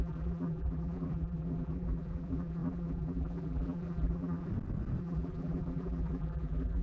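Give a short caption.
Triumph Daytona 675's three-cylinder engine at highway cruising speed, mostly buried under a steady rush of wind on the microphone.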